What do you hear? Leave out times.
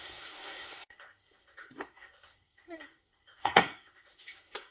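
Kitchen cooking sounds in several short stretches.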